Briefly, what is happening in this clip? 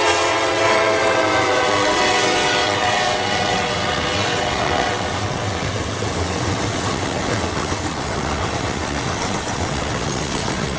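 Diesel freight locomotive horn sounding three blasts (a long one, a shorter one.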